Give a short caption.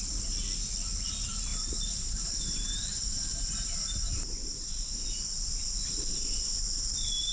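Insect chorus.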